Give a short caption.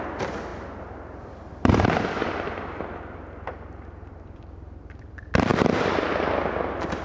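Blackboxx 'Feuerhengst' firework battery (cake) firing.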